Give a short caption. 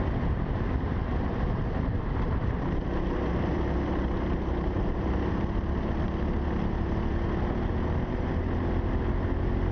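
Go-kart engine running at racing speed, its pitch rising and falling again and again as the kart accelerates out of corners and eases off into them, over a steady low rumble of wind and vibration on the onboard camera.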